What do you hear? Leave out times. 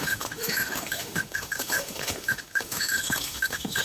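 Horse's hooves clopping at a walk on a rough stone path, a scatter of irregular knocks.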